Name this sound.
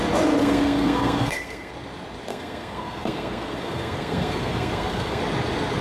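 clink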